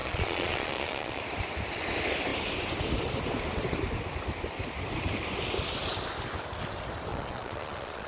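Small surf washing up a sandy beach, swelling and fading every few seconds, with wind buffeting the microphone.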